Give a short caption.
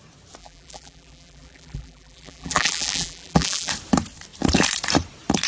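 Clear jelly-like slime squished and stretched by hand. A few faint clicks come first.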